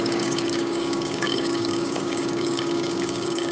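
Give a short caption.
Water trickling as an aquarium pump fills a grow bucket of hydroton clay pebbles, rising toward the top of the bell siphon, over a steady hum.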